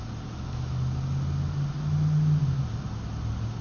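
A steady low background rumble or hum, swelling a little about two seconds in, with a single short click near the end.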